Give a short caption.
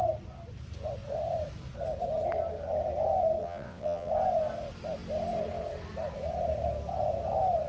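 Spotted dove cooing over and over, phrase after phrase of low coos separated by short pauses.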